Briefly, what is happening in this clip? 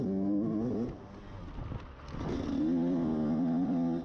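Dirt bike engine revving hard on a hill climb.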